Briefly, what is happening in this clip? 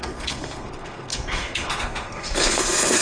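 A man slurping and chewing spicy stir-fried instant noodles, with light clicks of metal chopsticks on the pan early on.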